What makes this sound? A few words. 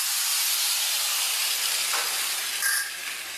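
angle grinder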